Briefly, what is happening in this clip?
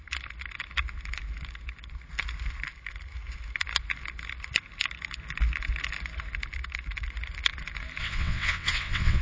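Skis hissing and scraping over snow during a downhill run, with wind rumbling on the camera's microphone and scattered sharp clicks.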